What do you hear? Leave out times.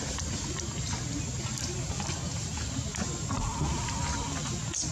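Indistinct background voices over a steady low rumble.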